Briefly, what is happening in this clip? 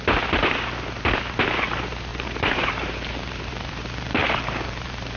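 Gunshots from an old Western film soundtrack.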